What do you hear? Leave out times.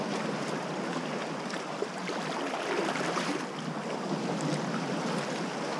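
Sea water sloshing and lapping around a sit-on-top kayak, with irregular splashes of paddle strokes.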